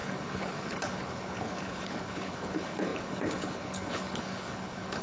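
Small clicks and taps of a precision screwdriver and metal parts in an opened iPhone 7 Plus as they are handled, with two sharper clicks about three seconds in, over a faint steady hum.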